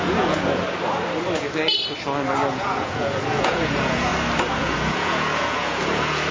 typical city market, wonder of the senses...march 2009